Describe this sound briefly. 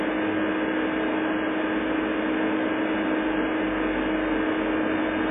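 Steady hiss with a constant low hum underneath.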